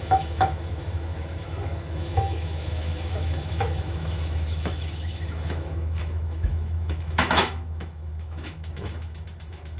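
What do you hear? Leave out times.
Kitchen dishes and utensils clattering and clinking.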